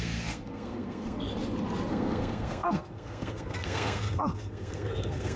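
Monkey calls: two short cries about a second and a half apart, each sliding sharply down in pitch.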